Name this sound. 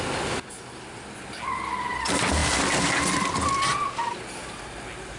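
car crash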